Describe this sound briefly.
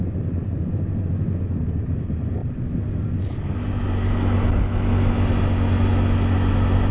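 ATV engine running steadily while riding.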